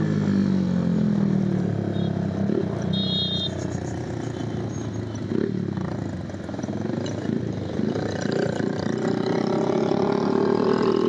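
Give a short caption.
Hi Speed Infinity 150cc motorcycle engine running under way, its pitch slowly rising and falling as it speeds up and eases off.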